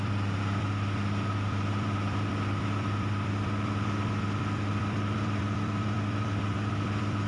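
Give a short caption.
A vehicle's engine running steadily while driving along a road, heard from inside the vehicle as a constant low drone with a fainter steady whine above it.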